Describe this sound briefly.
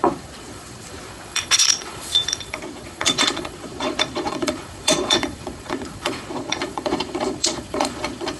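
Small metal parts and hand tools being handled on a workbench while a tractor's hydraulic lift cover is assembled.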